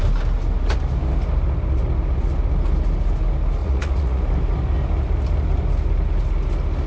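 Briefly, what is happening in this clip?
Steady low rumble of a boat's engine running, with scattered sharp knocks and taps on the deck.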